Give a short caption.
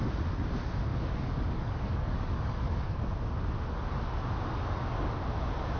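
Steady street ambience with a constant low rumble of traffic noise and no distinct single event.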